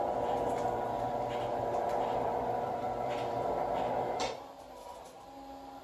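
Tubular motors of motorized RollerTrol blackout blinds and a roll-down projection screen running with a steady hum, stopping with a click about four seconds in. A fainter steady hum continues after they stop.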